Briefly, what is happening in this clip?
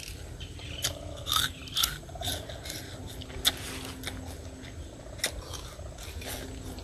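Roasted sugarcane being bitten and chewed: irregular crunching and snapping clicks as the fibrous stalk is torn and chewed.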